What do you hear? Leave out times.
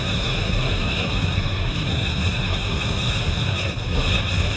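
Ferrari 458 Spider's V8 engine running as the car drives, with heavy wind rushing over an exterior-mounted microphone.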